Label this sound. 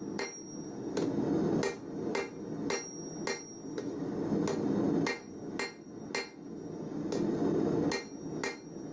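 hammer on anvil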